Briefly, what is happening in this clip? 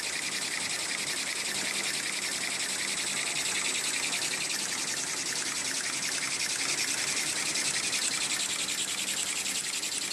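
Two-colour printing kitchen-towel and maxi-roll making machine running: a steady mechanical whirr of rollers, drive motors and paper web feeding through, with a thin high steady whine over it.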